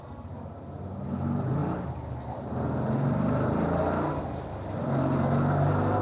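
A motor vehicle's engine passing, growing louder twice through the middle and then fading, over a steady high chirring of insects.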